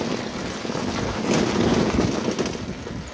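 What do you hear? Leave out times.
Wind buffeting the microphone on a moving motorcycle, with the motorcycle running underneath.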